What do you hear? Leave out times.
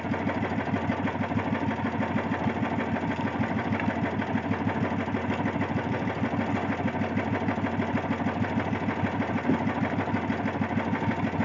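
Small engine of a motorized outrigger fishing boat running steadily at constant speed, a fast even chugging.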